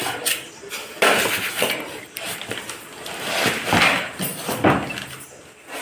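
A cardboard packing box and plastic wrapping being handled and cut open with a knife: rustling and scraping, broken by several sharp knocks and tears, the loudest about a second in and again twice near the middle to later part.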